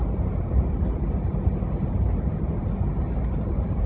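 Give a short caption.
Cabin noise of an Airbus A319 taxiing: a steady low rumble from the idling engines and the rolling airframe, with faint clicks and rattles now and then.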